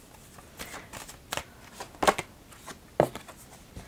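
A deck of oracle cards being shuffled and handled by hand: a series of irregular, short card snaps and slides, loudest a little after two seconds in.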